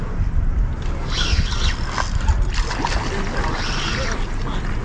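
Wind rumbling on a small action-camera microphone, with water sloshing and splashing against shoreline rocks in short hissy patches about one and a half seconds in and again near four seconds.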